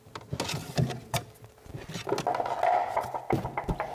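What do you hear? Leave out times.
Scattered knocks, clicks and rustling of wheel clamps and reference boards being handled and taken out of an ADAS calibration stand's storage cabinet, over a faint steady hum.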